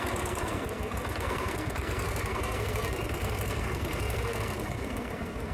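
Royal Enfield Classic 350's single-cylinder air-cooled engine idling steadily, its rocker play freshly set. There is no tappet or rocker clatter: running smoothly and freely, with no disturbing noise.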